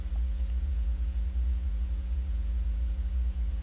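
Steady low electrical hum with a few faint higher overtones, typical of mains hum picked up in the recording chain.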